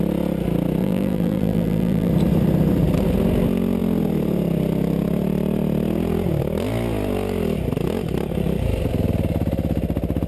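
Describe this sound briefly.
Yamaha WR450F single-cylinder four-stroke dirt bike engine running under a helmet camera, the throttle blipped on and off so the pitch keeps rising and falling.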